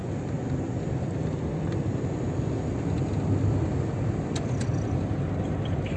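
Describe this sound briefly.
A car driving along a road: a steady rumble of engine and tyre noise.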